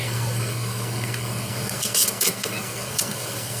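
Decorative duct tape being pulled off its roll in a few short, crackling tugs, about halfway through, with one more near the end, over a faint steady low hum.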